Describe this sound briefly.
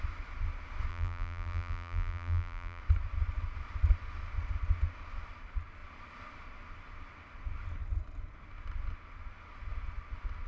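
Wind buffeting the microphone and the hiss of a hardtail mountain bike's tyres rolling fast down a gravel dirt road.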